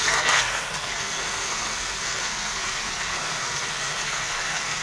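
Chicken pieces frying in hot ghee in an iron karahi: a steady sizzle, with a spoon stirring them briefly in the first second.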